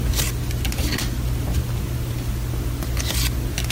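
Cardboard trading cards being handled and shifted between the fingers, giving a few faint short clicks over a low steady hum of room tone.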